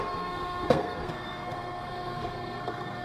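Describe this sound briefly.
Steady hum of shop machinery.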